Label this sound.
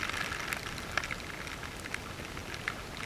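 grass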